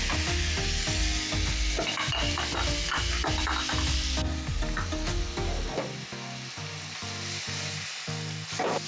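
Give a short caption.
Chopped red onions and ground spices sizzling in hot oil in a stainless steel pan, with a steady crackling hiss.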